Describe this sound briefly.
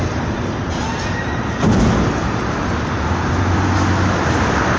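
Road traffic rumbling in a road tunnel.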